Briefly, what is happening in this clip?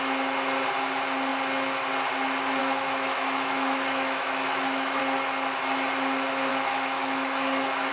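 Narrow belt sander running steadily while a hardened-steel valve seat insert ring is held against the moving belt. The hum and grinding noise stay level throughout, with a slight flutter in the hum.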